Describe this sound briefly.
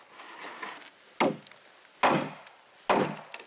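Axe chopping along the edge of a wooden board to trim it.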